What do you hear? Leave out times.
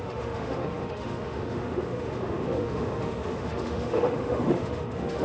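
Onboard running sound of a JR Kyushu 783 series electric express train, heard inside motor car KuMoHa 783-7: wheels rumbling on the track under a steady hum.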